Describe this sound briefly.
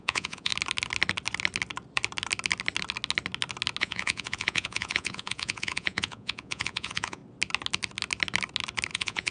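Fast, continuous typing on Luminkey Magger 68 HE aluminium-cased magnetic-switch keyboards, a dense stream of keystroke clacks.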